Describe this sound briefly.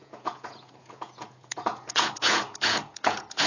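Cordless power drill run in short bursts while fixing a curved bullnose iron verandah sheet.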